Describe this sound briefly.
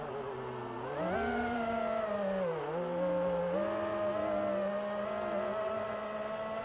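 A small drone's electric motors and propellers whining steadily.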